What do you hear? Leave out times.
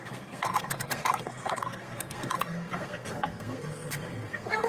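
Irregular sharp metal clicks and clinks of a T-handle socket wrench working the bolts on the steel planet carrier of a large planetary reduction gear.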